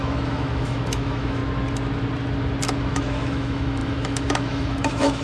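A steady low hum, with scattered light clicks and taps of a pick tool and gloved fingers working at plastic quick-connect hose clips in a car's engine bay. The clicks cluster about five seconds in, the loudest of them near the end.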